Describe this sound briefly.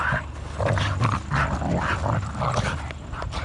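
Hokkaido dogs play-fighting, growling and panting in irregular rough bursts.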